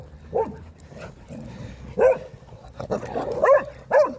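A dog barking in play, about five short barks, the last two the loudest.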